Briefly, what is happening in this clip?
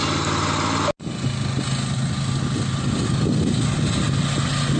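Small farm tractor engine running steadily while pulling a rotavator.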